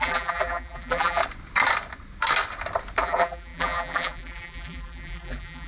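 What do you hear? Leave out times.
Charcoal being stirred and spread with a metal poker in a metal grill firebox: irregular clinks, knocks and scrapes of coals against each other and the tray.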